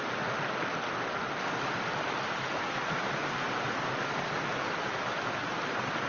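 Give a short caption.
Stream water rushing and splashing over rock slabs close to the microphone, a steady even rush of white water.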